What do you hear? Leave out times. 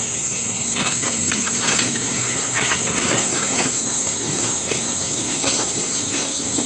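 Steady high-pitched drone of forest insects.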